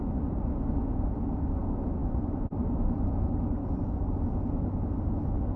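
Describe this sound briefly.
Car driving at steady speed on a paved road, heard from inside the cabin: a steady low rumble of tyres and engine.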